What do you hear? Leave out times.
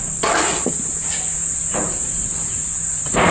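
A steady high-pitched insect drone, with several soft whooshes.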